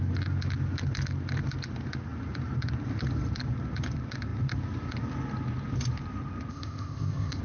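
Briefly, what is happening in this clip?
Car cabin noise while driving: a steady low engine and road rumble.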